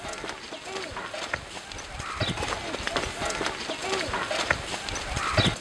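Village outdoor ambience: children's voices mixed with goats and other livestock, with many scattered light clicks and knocks. Two louder calls stand out, about two and a half seconds in and near the end.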